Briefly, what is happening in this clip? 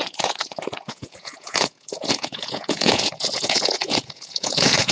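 Plastic shrink wrap on a cardboard trading-card hobby box crinkling and rustling as the box is handled and unwrapped, with many small irregular crackles and clicks.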